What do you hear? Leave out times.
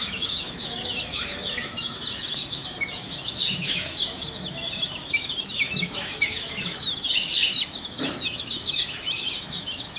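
Two-week-old domestic chicks peeping.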